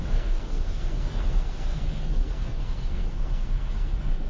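Steady low rumble of a truck driving across snow-covered lake ice, heard from inside the cab: engine and tyre noise with no change in pace.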